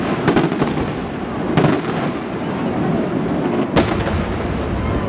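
Aerial firework shells bursting overhead: a quick pair of bangs about half a second in, another near two seconds, and the loudest bang about four seconds in, over a continuous rumble between them.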